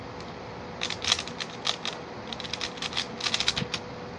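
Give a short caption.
Stickerless 3x3 speedcube being turned fast, a dry plastic clicking and clacking that comes in bursts of quick moves separated by brief pauses.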